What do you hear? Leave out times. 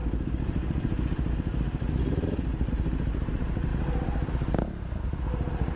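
Kawasaki Ninja 400's parallel-twin engine running steadily at low speed in slow traffic.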